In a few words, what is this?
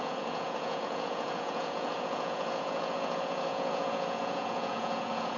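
electric motor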